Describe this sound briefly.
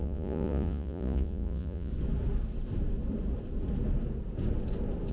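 Running noise heard inside the carriage of an ITX-MAUM electric multiple-unit train at speed: a steady low rumble with scattered short clicks from the wheels on the track.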